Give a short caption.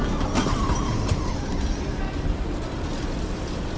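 City street traffic noise on wet roads, with wind rumbling on the microphone of a moving bicycle.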